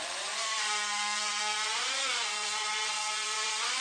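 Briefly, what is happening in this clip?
Open-class racing chainsaw revving up right after its cold start.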